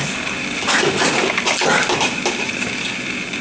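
A person gulping down a thick, icy blended drink, with a few short, faint swallowing and throat noises about a half and one and a half seconds in.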